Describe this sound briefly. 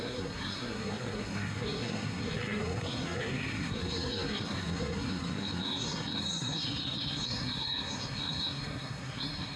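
Wild birdsong: several small birds chirping and trilling high.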